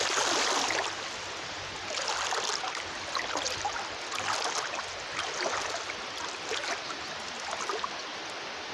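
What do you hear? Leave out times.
Water trickling and dripping as a fine-mesh fishing net is hauled in by hand from a shallow river.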